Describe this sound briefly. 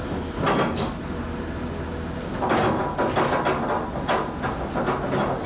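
Volvo EC480D hydraulic excavator running while its arm and bucket are worked in a function test.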